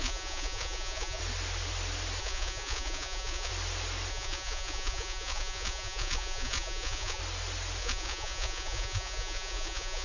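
Loud, steady static hiss with a constant low hum beneath it: noise on the livecam's audio feed.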